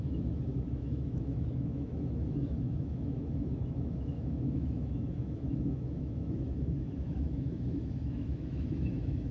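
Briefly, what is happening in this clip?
Train running at speed, heard from inside the passenger carriage: a steady low rumble of wheels on track and running gear.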